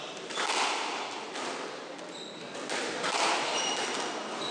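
Squash ball being struck by rackets and slamming off the court walls during a doubles rally, a few sharp hits ringing in the hall, the loudest a little over three seconds in. Short high squeaks of court shoes on the wooden floor between the hits.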